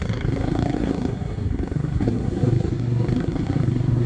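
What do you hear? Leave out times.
ATV engine running steadily at trail speed, heard from the rider's helmet, its pitch swelling and easing slightly as the throttle changes.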